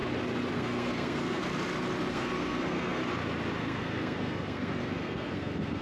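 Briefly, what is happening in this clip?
Motorbike engine running steadily while riding through city street traffic.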